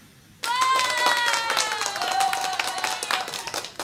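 Short clapping with a high cheering voice, starting about half a second in and lasting about three seconds, the voice's pitch slowly falling.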